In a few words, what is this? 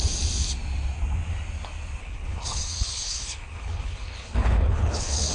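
spray paint can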